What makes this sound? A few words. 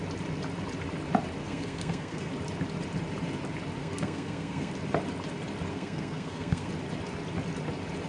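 simmering pot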